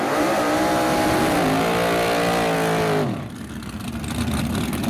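Red Mazda RX-7 drag car's engine revved hard during a burnout. It climbs in pitch at the start, holds at high revs with one drop in pitch partway through, then falls and cuts off abruptly a little over three seconds in.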